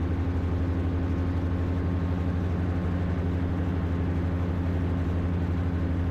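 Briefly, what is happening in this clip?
Rotax 582 two-stroke twin engine of an X'Air Standard microlight running steadily at cruise power, a constant drone that holds one pitch throughout.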